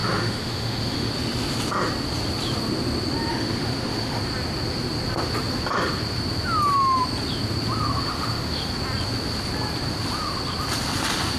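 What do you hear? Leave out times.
Steady high-pitched insect drone.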